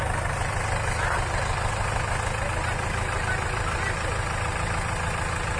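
JCB 3DX backhoe loader's diesel engine idling steadily.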